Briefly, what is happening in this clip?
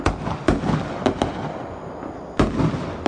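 Consumer aerial fireworks going off one after another: many sharp bangs and pops.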